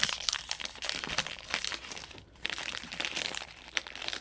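Small foil snack wrapper crinkling as it is handled and opened by hand: an irregular run of crisp rustles and clicks.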